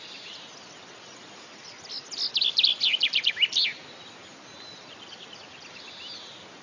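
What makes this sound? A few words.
bird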